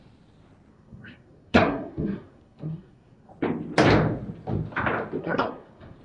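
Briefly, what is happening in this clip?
Foosball table in play: clusters of sharp knocks and thuds as the hard ball is struck by the plastic figures and rebounds off the table, with brief pauses between bursts.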